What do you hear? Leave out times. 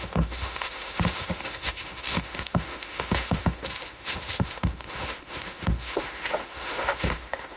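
Irregular knocks, bumps and rustles of a baby doll and its cloth outfit being handled against a desk close to the microphone.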